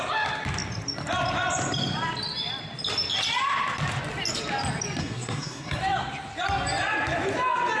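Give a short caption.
Basketball dribbling on a hardwood gym floor, with the voices of players, coaches and spectators throughout, all echoing in the large gym.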